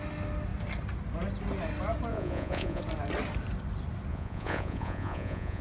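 BMW K100's inline-four engine idling with a steady low rumble, with people talking over it and a few light clicks.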